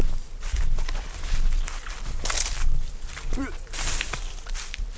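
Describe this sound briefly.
Dry straw and leaf mulch rustling and crackling as it is handled and shifted close by, in irregular bursts.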